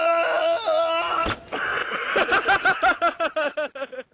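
A man's voice crying out: a long yell held at a steady pitch, a sharp knock a little under one and a half seconds in, then a broken cry of about five quick pulses a second that fades away.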